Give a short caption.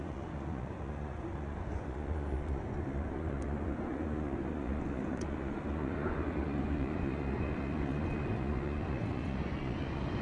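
Airbus A380's four jet engines on final approach: a steady rumble that grows louder as the aircraft nears.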